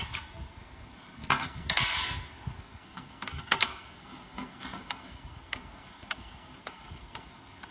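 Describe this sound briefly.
A small screwdriver working screws in plastic RC digger parts and the parts being handled on a wooden table: irregular clicks and taps, with a few short scrapes.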